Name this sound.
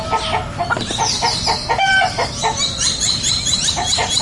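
rooster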